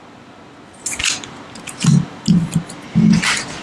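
A few short rustles and crinkles of a plastic-bagged comic and paper art print being handled and set down on a table, starting after about a second of near silence.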